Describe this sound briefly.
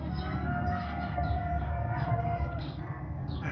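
Crows cawing outdoors.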